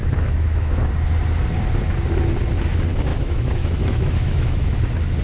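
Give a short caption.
Motorcycle engine running at road speed, heard from an onboard camera with heavy wind noise on the microphone.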